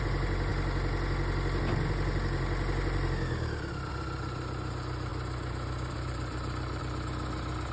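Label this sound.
backhoe engine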